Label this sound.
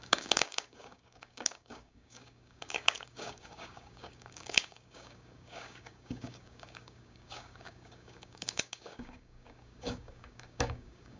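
slime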